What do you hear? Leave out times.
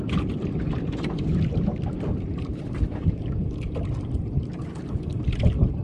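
Wind on the microphone and sea water lapping against a small outrigger boat, with scattered light clicks and taps.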